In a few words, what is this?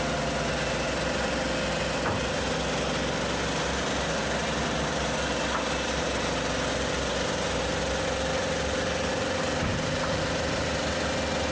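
diesel engine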